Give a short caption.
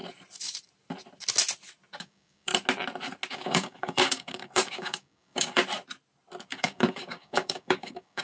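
Plastic LEGO bricks handled on a tabletop: irregular clicks as pieces are pressed together and set down, with scratchy rubbing of plastic.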